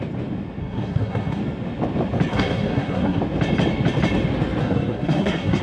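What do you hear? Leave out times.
CP Alfa Pendular tilting electric train passing slowly at close range. Its wheels click rhythmically over the rail joints.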